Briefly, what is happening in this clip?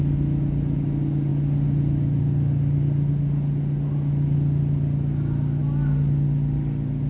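A ferry's engines running with a steady low drone, heard from inside the passenger cabin as the vessel pulls away from the pier.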